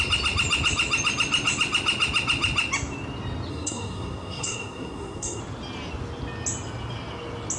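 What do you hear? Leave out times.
A woodpecker calling.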